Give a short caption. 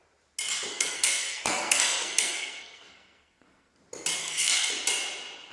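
Steel foil blades clicking, ringing and scraping against each other in quick flurries as parries search for the blade and ripostes follow.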